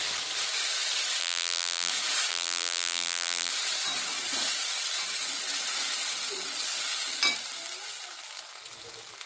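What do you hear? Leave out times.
Wet spice paste of ground cumin, black pepper, ginger and Kashmiri chilli powder dropped into hot oil in a kadai: a sudden loud sizzle that holds steady.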